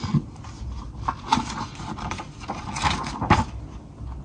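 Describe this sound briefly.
Pages of a picture book being turned and handled: a series of paper rustles and light knocks.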